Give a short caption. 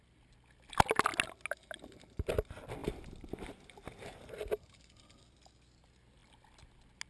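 Sea water splashing and sloshing over a waterproof GoPro camera housing bobbing at the surface. It comes in four loud bursts.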